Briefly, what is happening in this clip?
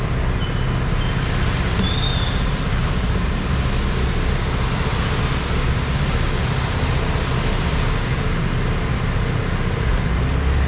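Motor vehicle engine hum with steady road hiss on a wet road.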